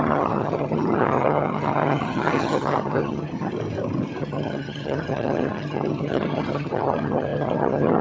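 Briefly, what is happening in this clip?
Rough, steady road noise while riding: a motorcycle engine running with wind buffeting the microphone.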